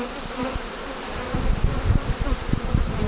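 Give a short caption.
A honeybee swarm buzzing in a steady hum as the bees crowd onto the hive's top bars and move into the hive.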